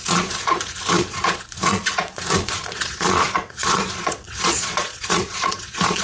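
Knife slicing green onions into rings on a plastic cutting board: a steady run of short chopping strokes, about three a second.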